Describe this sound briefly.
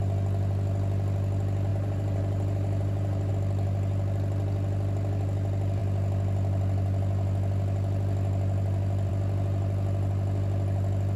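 Oliver 550 tractor's four-cylinder gasoline engine running steadily and smoothly, on its first run in 30-plus years after a new ignition (plugs, points, condenser) and a rebuilt starter and carburettor.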